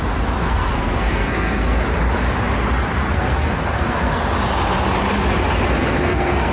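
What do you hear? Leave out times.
Road traffic on a town street: several cars pass one after another over a steady engine rumble.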